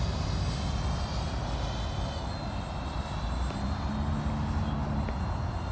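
Freewing F-14 Tomcat RC jet's twin 80 mm electric ducted fans whining faintly from a distance: a high whine of several tones drifting slightly in pitch, over a steady low rumbling noise.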